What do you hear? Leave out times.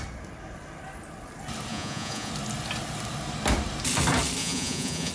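Black spoon stirring eggs into a batter in a glass mixing bowl.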